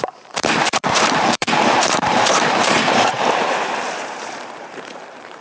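Panzer Arms EG200 semi-automatic shotgun fired rapidly with double-aught buckshot: a string of about eight shots roughly every half second over three seconds, the last echo fading over the following two seconds.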